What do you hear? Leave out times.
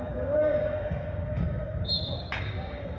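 Players shouting to each other across an indoor soccer pitch in a large echoing hall.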